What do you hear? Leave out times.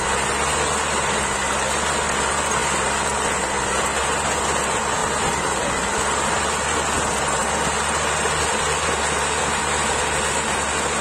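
Minarelli engine of a 35-year-old Benassi walk-behind tiller running steadily as it cultivates between rows of beans.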